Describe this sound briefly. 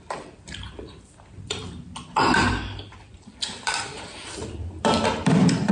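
Mealtime eating sounds: chewing, with spoons clinking and scraping on metal plates and small bowls. Several louder clusters of clinks and knocks stand out.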